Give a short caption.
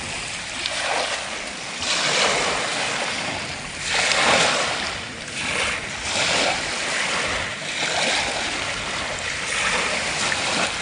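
Small sea waves breaking and washing up on a sandy shore.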